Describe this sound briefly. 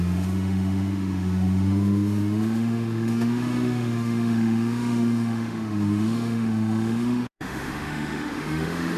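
Off-road 4x4 engines revving hard while driving through deep mud, in several short takes that cut off abruptly: first a Lada Niva.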